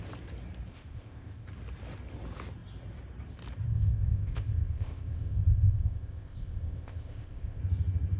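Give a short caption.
Steady high-pitched insect chorus.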